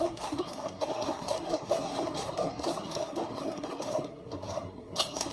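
Steel spoon stirring sugar syrup in a small stainless-steel saucepan, scraping and clinking against the pan in a rapid, continuous rasp.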